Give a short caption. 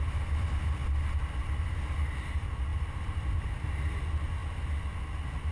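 Wind and road noise on a camera mounted at the front grille of a moving car: a steady low rumble with a faint steady whine above it.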